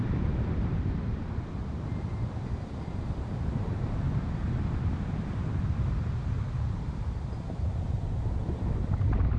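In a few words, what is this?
wind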